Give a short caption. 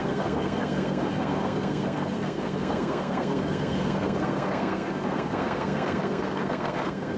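Motorboat engine running steadily at speed, with the wake's water churning and rushing.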